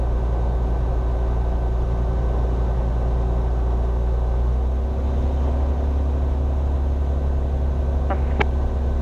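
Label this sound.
aircraft engine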